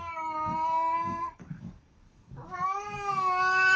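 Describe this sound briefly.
Cat yowling: two long, drawn-out calls.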